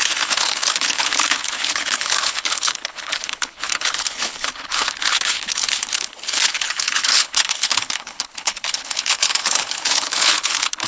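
Thin stainless steel sheet of a roll-up stovepipe crinkling and scraping as gloved hands press and work it along its length, with many sharp metallic clicks and snaps.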